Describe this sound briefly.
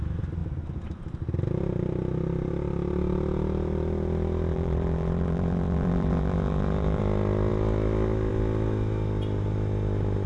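Suzuki Satria F150 fuel-injected single-cylinder engine breathing through an aftermarket R9 racing exhaust, heard onboard while riding.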